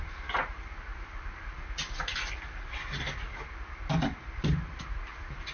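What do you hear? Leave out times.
Gloved hands handling a trading-card box: scattered light clicks and knocks as a cardboard box, a plastic card holder and a foam insert are moved and set down.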